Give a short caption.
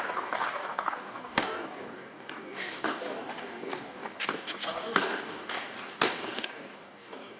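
Tennis balls being struck by rackets and bouncing, sharp pops at irregular intervals that echo in a large indoor hall, over a steady background of indistinct voices.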